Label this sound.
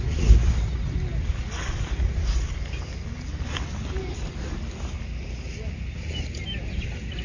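wind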